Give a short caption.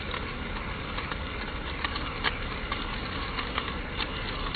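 Two stacked fidget spinners spinning in opposite directions on their ball bearings: a faint, steady whir with scattered light ticks.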